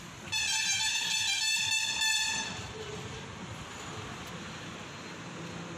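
A horn blows once, one steady high note held for about two seconds, over steady outdoor background noise.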